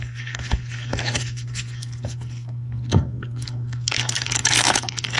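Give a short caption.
A Magic.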